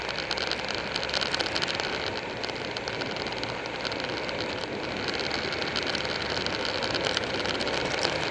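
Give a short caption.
Motorcycle riding at speed: wind rushing over an on-board camera microphone, with engine and road noise underneath, swelling and easing a few times.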